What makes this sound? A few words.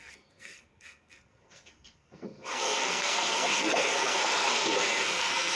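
razor and tap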